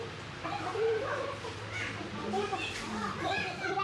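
Several voices chattering over one another around a dining table, with a steady low hum underneath.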